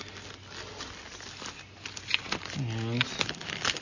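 Plastic parts bags and packaging crinkling and rustling as they are handled, an irregular run of small crackles.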